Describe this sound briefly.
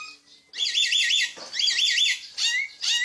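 Myna calling: quick bursts of high chirps, several notes to a burst.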